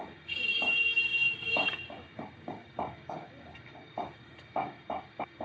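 Alexandrine parakeet giving one long, loud, shrill call of about a second and a half, then a string of short, sharp notes at about three or four a second.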